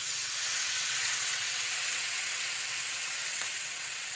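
Marinated beef steak sizzling in a hot ridged grill pan over medium heat, starting suddenly as the meat goes in and then holding as a steady, even hiss.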